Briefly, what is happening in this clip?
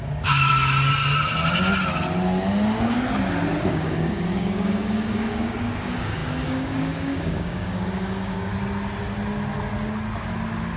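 Drag-race launch of a turbocharged 4.0-litre inline-six FPV F6. The engine rumbles at the line.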